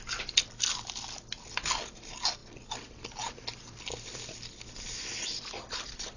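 Crispy fried chicken being bitten and chewed up close, with many irregular crunches of the breaded crust.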